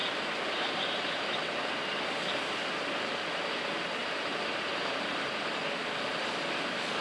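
MAN HLF 20 fire engine's diesel engine running steadily at the scene, driving its water pump to feed the charged hoses: a constant, even drone.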